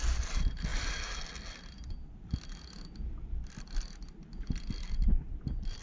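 Fishing reel being cranked against a heavy fish, grinding and squeaking in spells of winding, with sand or grit in its works.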